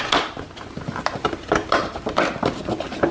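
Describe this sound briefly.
The cardboard and plastic packaging of a boxed ornament being handled.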